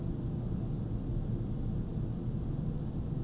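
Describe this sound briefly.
A steady, low rumbling noise that holds at one level without a break.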